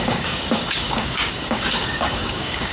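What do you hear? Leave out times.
Crickets chirring steadily, with scattered short clicks and smacks from people eating barbecue and rice by hand.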